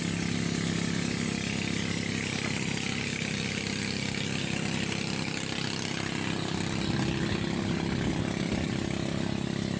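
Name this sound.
engine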